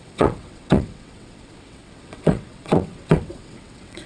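Cleaver chopping garlic on a wooden cutting board: five sharp chops, two in the first second and three more in quick succession about two and a half seconds in.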